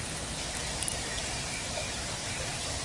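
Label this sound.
squirrel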